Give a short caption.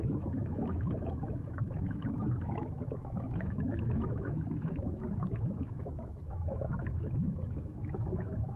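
Sea water heard through a submerged action camera: a dull, muffled churning and gurgling, with the high sounds cut away.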